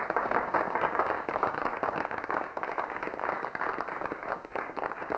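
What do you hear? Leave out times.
Crowd applauding.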